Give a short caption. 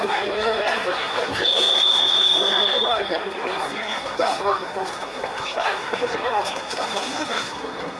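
Players' voices calling across a football pitch.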